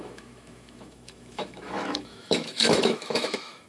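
Plastic shrink-wrap on a cardboard booster box being slit with a utility knife and torn, with a few light clicks at first and then crinkling, rustling bursts over the second half.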